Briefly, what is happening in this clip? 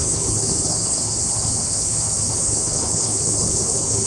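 Steady, unbroken high-pitched drone of an insect chorus.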